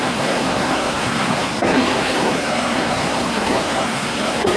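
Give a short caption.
Oil sizzling in a pan of frying bitter melon over a wood fire.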